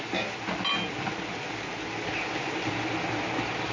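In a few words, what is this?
wok spatula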